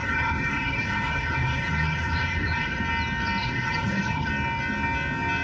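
Metra commuter train's diesel locomotive running close by: a steady low engine rumble under a constant high whine of several pitches.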